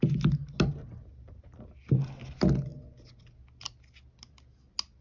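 Spyderco Para 3 folding knife being opened and closed by hand to test its action: a series of clicks and knocks with some scraping of the blade. The blade moves stiffly because the pivot is screwed very tight.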